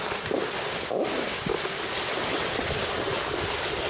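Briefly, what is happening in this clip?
Steady wind rushing over the camera's microphone on an open ski slope, with a few short thumps scattered through.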